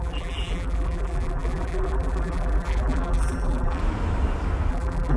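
A steady low rumbling noise with a brief hiss about three seconds in. It cuts off suddenly near the end, followed by a few sharp clicks and short beeps.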